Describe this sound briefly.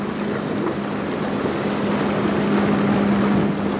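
Heavy wind buffeting the microphone over choppy, lapping river water.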